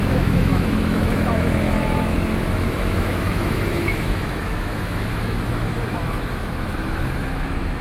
Minquan E. Rd., Taipei City - In the corner
In the corner of the road, Pedestrian, Traffic Sound, Motorcycle sound
Binaural recordings, ( Proposal to turn up the volume )
Zoom H4n+ Soundman OKM II
Taipei City, Taiwan, 15 February, 17:51